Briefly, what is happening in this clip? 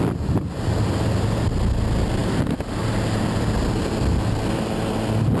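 Loud rush of wind through the open door of a skydiving plane in flight, buffeting the microphone, over the steady drone of the aircraft's engine and propeller.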